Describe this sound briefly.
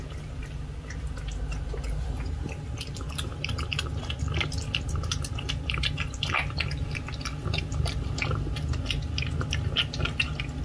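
British Shorthair cat chewing wet food from a saucer: faint, quick, continuous chewing clicks.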